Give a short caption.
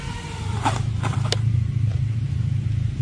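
FPV freestyle quadcopter's motors and propellers whining as it flies, the pitch rising and falling with the throttle, heard from the ground.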